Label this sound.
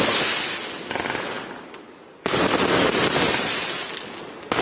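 firework cake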